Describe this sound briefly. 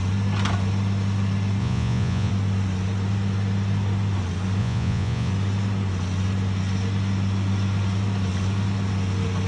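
Heavy equipment's diesel engine running steadily at a constant speed, a loud low hum, with scattered short metallic clanks and knocks as a tracked log loader works.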